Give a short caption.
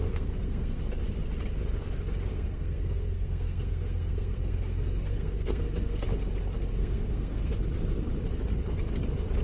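Adventure motorcycle engine running steadily: a loud, even low rumble that does not break off.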